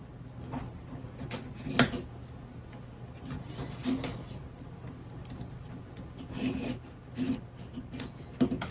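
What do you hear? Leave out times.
Small plywood parts of a wooden mechanical model kit being pressed and fitted together by hand: scattered light clicks and taps with soft rubbing of wood on wood, a few sharper clicks standing out.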